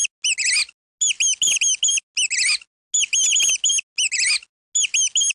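Mouse squeaking: high-pitched squeaks in about seven quick runs separated by short pauses.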